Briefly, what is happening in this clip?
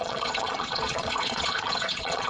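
Liquid pouring in a steady stream into a plastic brewing bucket of grain during sparging.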